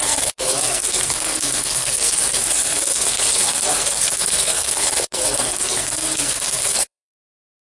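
Pearl spot fish (karimeen) sizzling in coconut oil on a banana leaf in a wok: a steady frying hiss with fine crackle. It drops out briefly twice and stops suddenly near the end.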